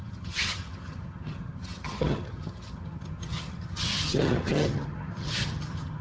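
A plastic toy-car body being handled and lifted off its steel frame: shuffling feet and plastic rustling and scraping, with a sharp knock partway through and two louder knocks in quick succession later on. A steady low hum runs underneath.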